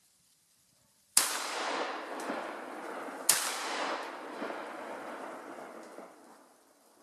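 Two 12-gauge shotgun slug shots about two seconds apart, each followed by a long rolling reverberation that fades out over about three seconds after the second shot.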